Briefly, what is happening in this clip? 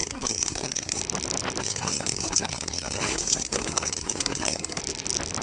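Steady wind rush over the microphone, with bicycle tyre and road noise, while riding a road bike.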